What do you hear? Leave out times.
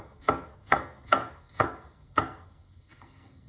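Chef's knife dicing cucumber on a bamboo cutting board. A few soft, spaced cuts come first.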